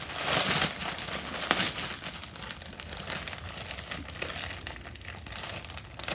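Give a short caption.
Thin clear plastic bag crinkling and rustling as it is handled and opened to pull out a shirt.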